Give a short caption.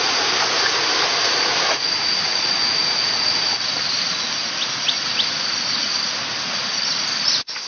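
Forest ambience dominated by a steady high-pitched insect drone.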